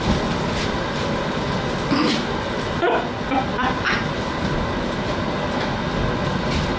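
Dishwasher running with a steady hum and wash noise. Around two to four seconds in, a woman laughs in a few short bursts.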